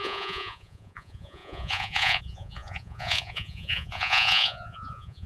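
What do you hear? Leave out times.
Chickens.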